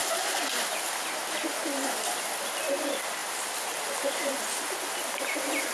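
A flock of Vouta pigeons cooing as they feed, with low warbling coos repeating throughout. There is a sharp click about a second in, and a run of short, high chirps near the end.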